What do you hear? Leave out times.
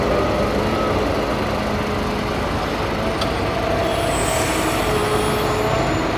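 Liebherr R 944 crawler excavator at work: its diesel engine runs under load with a steady hydraulic whine that rises and falls as it digs soil and swings to load a dump truck. Short high metallic squeaks come now and then from the moving boom and bucket.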